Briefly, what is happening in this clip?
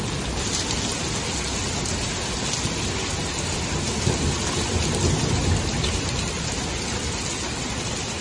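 Steady rain falling, with low rumbles of thunder rising and fading.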